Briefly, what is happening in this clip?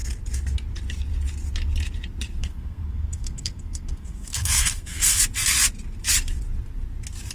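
Utility-knife blade cutting and scraping into a block of rigid foam plastic in many short scratchy strokes.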